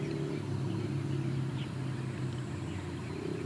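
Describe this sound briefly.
Wenhu line rubber-tyred metro train running on the elevated track: a low mechanical hum that surges louder several times.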